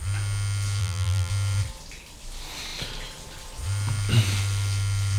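Mobile phone on vibrate buzzing twice, each buzz about a second and a half long, signalling an incoming call.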